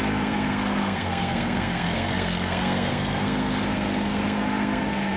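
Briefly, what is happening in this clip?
ATV engine heard from on board, revving up and down again and again as it rides.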